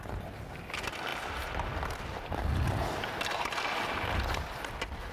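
Hockey skates gliding and scraping on ice over a low rumble, with several sharp clacks of pucks hitting stick blades as two players pass back and forth.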